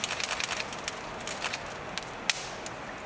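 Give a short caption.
Oysters in the shell grilling over charcoal, crackling and spitting with many sharp, irregular pops.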